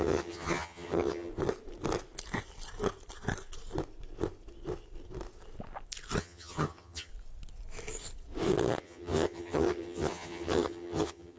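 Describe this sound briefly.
Mouth crunching and chewing crumbly green frozen sweet ice, spoonful after spoonful: dense, rapid crackly crunches, with a few short pauses between mouthfuls.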